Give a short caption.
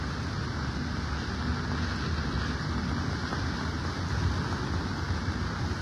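Steady rain falling on a wet street, an even hiss with a low rumble underneath.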